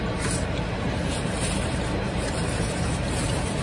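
Steady low rumble of a parked car idling, heard from inside the cabin.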